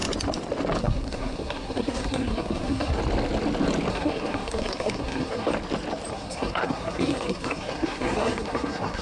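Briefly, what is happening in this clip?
Mountain bike riding down a rough descent.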